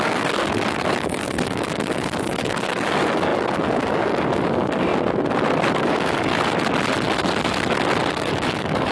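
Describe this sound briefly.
Formula powerboat running at top speed: a steady rush of wind over the microphone and water along the hull, with the boat's engine running under it.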